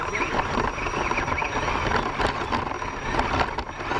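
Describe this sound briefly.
Axial SCX10 1/10-scale RC rock crawler driving over a rocky dirt trail, heard from a camera on its body: its electric motor and gear train running with a steady high whine, over the rattle and crunch of the drivetrain and tyres on gravel and rock.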